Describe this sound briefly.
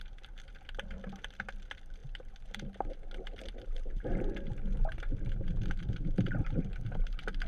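Underwater sound picked up through an action camera's housing: dense crackling clicks and gurgling.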